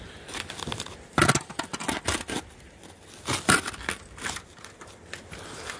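Small wood chips and bark being handled and dropped onto a smoking birch-bark fire: scattered sharp clicks and scrapes, with two louder knocks about one and a half and three and a half seconds in.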